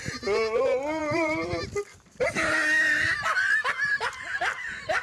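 A goat bleating in a long quavering call, followed by a run of short falling bursts of laughter from a person.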